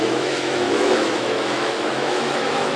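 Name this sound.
race car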